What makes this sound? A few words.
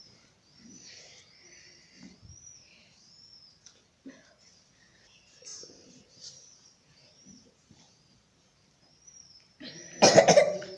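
cough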